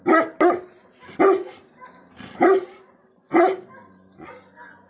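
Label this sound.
dog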